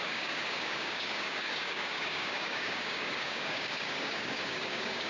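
Heavy tropical downpour falling steadily on a screened pool enclosure, the paved pool deck and the pool.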